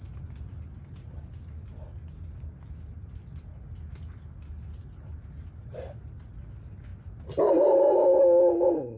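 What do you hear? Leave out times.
A dog barking in seven separate bouts, some a single bark and some a quick run of several, over a steady high chirring of crickets.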